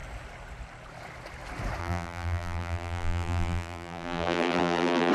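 Small waves of the Arctic Ocean lapping and washing against a rocky boulder shore, swelling into a louder wash near the end.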